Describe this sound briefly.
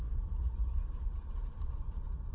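Riding an iScooter E9D electric scooter: wind rumbles on the microphone over a steady whine and tyre noise.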